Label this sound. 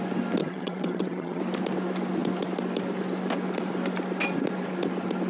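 knocks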